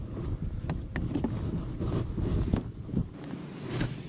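Wind buffeting the microphone, with a handful of short sharp knocks and clicks from handling gear on a fishing boat's deck.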